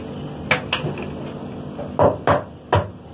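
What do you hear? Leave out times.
Egg being cracked: light scattered clicks and crackles of eggshell.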